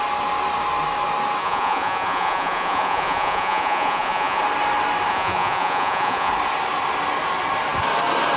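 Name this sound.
hair dryer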